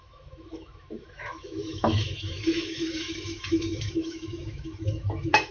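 Prawns frying in hot oil in a non-stick pan, sizzling loudest in the middle, with a few sharp knocks of a wooden spatula against the pan.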